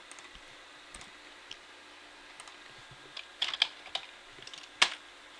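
Computer keyboard being typed on: scattered light key clicks, a short cluster of them about three and a half seconds in and one sharper click about a second later, over a steady faint hiss.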